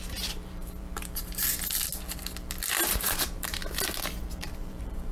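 A hockey card pack's wrapper being torn open and crinkled, in a run of short rips, the loudest about two and a half seconds in.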